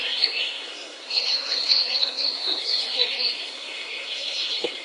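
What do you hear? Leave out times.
Birds singing: high chirps and trills.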